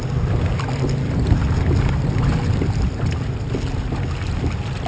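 Wind rumbling and buffeting on the microphone of a kayak-mounted camera, with small choppy waves lapping against the kayak's hull.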